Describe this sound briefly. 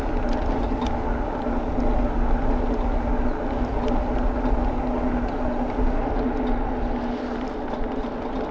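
Riding noise on an e-bike.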